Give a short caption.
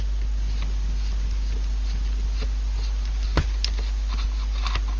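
Hand screwdriver working screws in a plastic cordless drill housing: scattered small clicks and scrapes of the tip in the screw heads and against the plastic casing.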